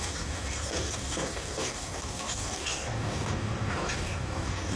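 Eggs and flatbreads frying on a large flat iron griddle, a steady sizzle with a few sharp clicks and scrapes of a metal spatula. About three seconds in, the sizzle gives way to a lower, steadier hum, with a sharp slap near the end.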